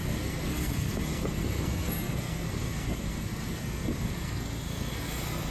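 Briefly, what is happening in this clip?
Steady low rumble of a motorcycle being ridden through slow city traffic: its engine and road noise, with other cars and scooters running close by.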